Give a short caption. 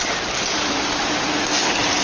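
Mountain bikes riding past on a dirt trail strewn with leaves: tyres crunching and the bikes rattling and clicking.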